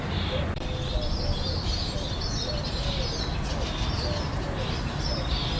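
Birds chirping faintly and repeatedly in high notes at a nest in a wall vent, with a lower short call repeated about twice a second underneath.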